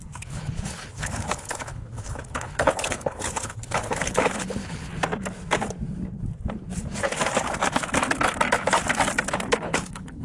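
Mesh of a fishing keepnet rustling and crackling as it is handled and the catch is shaken out into a plastic bucket, with a short lull a little past halfway.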